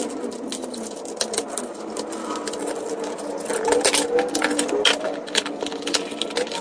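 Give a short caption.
Toy blasters being unpacked by hand: cardboard backing cards and a box handled, with light rustling and many scattered small clicks and knocks of plastic.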